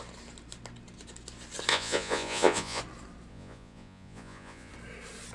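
Paper rustling and crinkling as a letter is unfolded and handled, in short bursts that are loudest about two to three seconds in.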